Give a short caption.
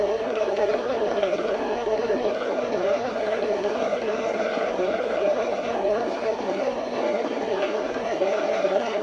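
An engine running steadily at idle, a continuous even hum with a constant pitch.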